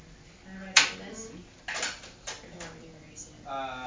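Classroom noise: a few sharp clicks and knocks, the loudest about a second in, over faint voices, with a drawn-out voice starting near the end.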